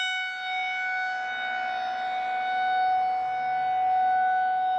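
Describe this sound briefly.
Federal Signal 2001-SRNB rotating electromechanical siren sounding its steady alert signal for a monthly test: one unbroken tone that does not rise or fall in pitch.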